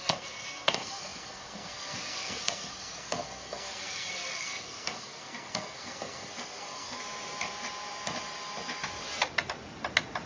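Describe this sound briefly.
Hammering on the wooden hull of a fishing boat under construction.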